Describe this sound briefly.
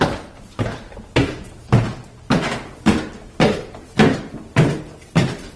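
Footsteps on stairs.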